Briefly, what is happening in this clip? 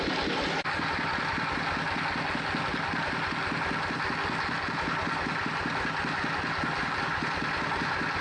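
Engine powering a band sawmill, running steadily with a fast, even chugging.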